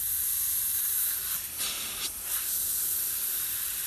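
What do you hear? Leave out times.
Gravity-feed airbrush spraying thinned white paint, a steady hiss of air and atomised paint.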